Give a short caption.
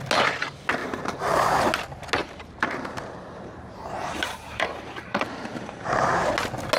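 Skateboard on concrete: wheels rolling and the board sliding along the edge of a concrete barrier, with many sharp clacks from pops and landings.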